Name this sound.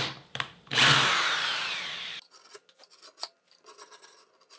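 angle grinder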